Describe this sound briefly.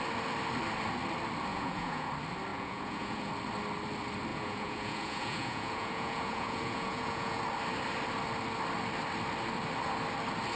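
Sea-Doo 800 jet ski's two-stroke engine heard from on board.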